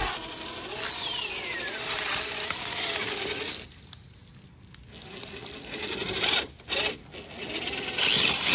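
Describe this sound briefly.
Axial SCX10 III radio-controlled rock crawler driving: its small electric motor and gears whine in uneven bursts, with scraping and knocks as it clambers over sticks and rough ground.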